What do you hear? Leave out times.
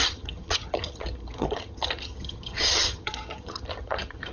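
A person chewing and biting close to the microphone while eating spicy stir-fried noodles and kielbasa sausages.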